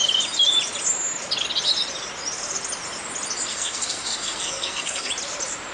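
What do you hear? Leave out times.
European robin singing.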